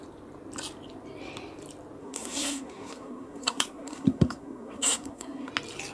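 A person chewing a mouthful of rice and sinigang close to the microphone: soft wet mouth clicks and chewing noises, with a few short knocks a little past the middle.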